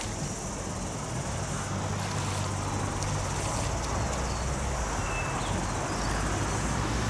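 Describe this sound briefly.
Outdoor park ambience: a steady high buzz of insects over a low rumble of distant traffic.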